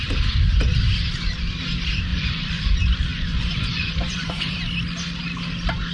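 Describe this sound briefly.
A flock of birds chirping and squawking continuously, a dense chatter of many overlapping calls.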